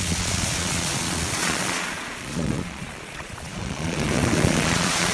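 Small sea waves breaking and washing in over a pebble shore, swelling twice, with wind buffeting the microphone.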